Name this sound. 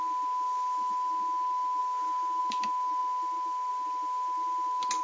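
test tone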